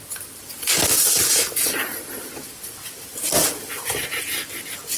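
Cotton bud rubbing over an inked collagraph plate, wiping ink back out of areas meant to print pale. Soft scratchy rubbing, with a louder scrape about a second in and a shorter one about three and a half seconds in.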